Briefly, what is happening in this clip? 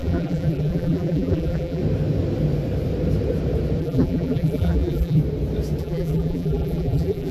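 Cabin of a moving fourth-generation S-train electric multiple unit: a steady running rumble from wheels and track.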